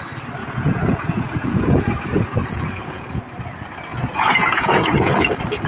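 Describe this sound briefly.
Russian-made tractor running under load as its front loader bucket works a pile of broken bricks.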